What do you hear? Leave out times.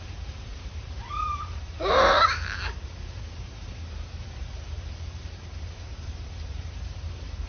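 Japanese macaque calls.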